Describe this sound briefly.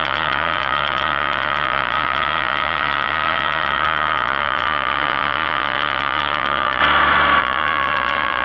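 Tractor engine running steadily under way, heard from the tractor itself, with a constant engine tone that drifts slowly in pitch as the speed changes a little.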